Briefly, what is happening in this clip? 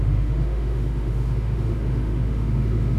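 Diesel truck engine running at low speed, heard from inside the cab as a steady low drone while the truck crawls across a yard.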